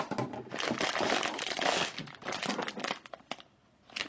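A cardboard blind box is opened by hand and the foil blind bag inside is pulled out and crinkled: dense crackly rustling that pauses briefly near the end, then starts again.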